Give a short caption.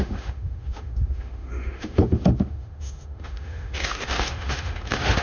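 Plastic sheeting handled and pulled back, with a few knocks and thumps.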